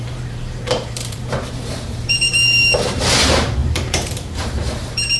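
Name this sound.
cordless screwdriver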